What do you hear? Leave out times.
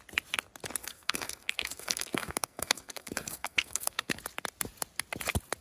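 Crunching and clattering of loose stones and gravel as a Garmin Instinct watch with its plastic case is knocked and scraped across rocky ground to try to scratch it. The sound is a dense run of irregular sharp clicks and crunches.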